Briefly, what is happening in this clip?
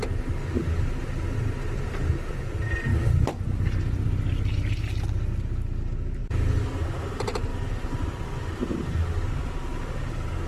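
A car creeping slowly over objects, with a steady low engine and tyre rumble.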